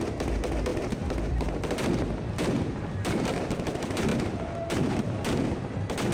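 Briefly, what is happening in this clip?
Firecrackers bursting on the ground in a rapid, unbroken series of loud cracks, like a long string of crackers going off.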